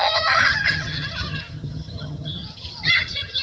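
A young girl's high-pitched shout, held for about a second at the start, then short, rising high squeals about two and a half seconds in.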